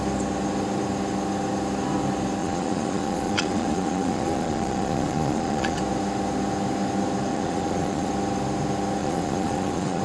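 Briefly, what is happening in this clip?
Steady motor hum with constant hiss, broken by a few faint clicks.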